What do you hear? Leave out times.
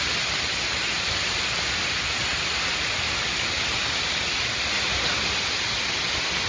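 A waterfall in full flood, close by: a loud, steady rush of heavy muddy water pouring over a rock face and crashing into spray.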